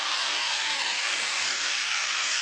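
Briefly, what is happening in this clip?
Airbus A321neo's twin turbofan engines running at high power as the airliner rolls along the runway, typical of a takeoff roll. A loud, steady rushing noise that holds unchanged throughout.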